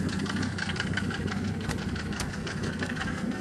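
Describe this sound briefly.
Mercedes-Benz 300D 2.5 five-cylinder turbodiesel idling cold just after a cold start, with a steady, fast, even diesel clatter.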